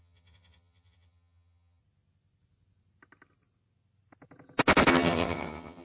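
Horton Summit 150 crossbow firing about five seconds in: a sudden loud release that rings on and fades over about a second and a half. A few faint clicks come before it.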